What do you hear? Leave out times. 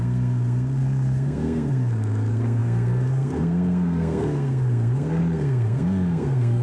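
Benelli 500 cc parallel-twin motorcycle engine revved again and again, the pitch rising and falling, while the bike is stuck in deep sand.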